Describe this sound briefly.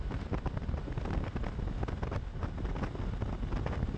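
Steady, loud wind rush buffeting the microphone of a motorcycle riding at freeway speed, with road and engine noise mixed in underneath.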